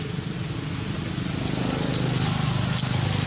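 A motor vehicle's engine running nearby, a steady low hum that grows louder about halfway through, as if drawing closer.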